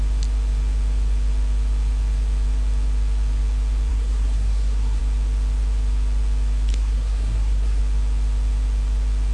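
Steady low electrical hum with faint higher steady tones above it, and a few faint ticks.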